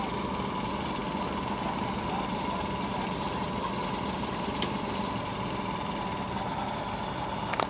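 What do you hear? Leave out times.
A Toyota crane truck's engine idling steadily at an even pitch.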